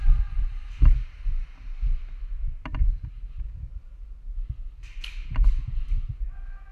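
Airsoft guns firing: a sharp snap about a second in, a close pair near three seconds and a quick cluster just past five seconds. Under them run constant thumps and rustling from the player's movement and gear on the microphone.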